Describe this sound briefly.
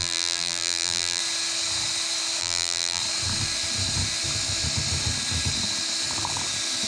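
Electric drill running steadily, spinning a paint-mixer attachment in a can of separated paint.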